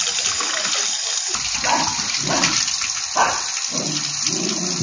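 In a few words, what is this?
water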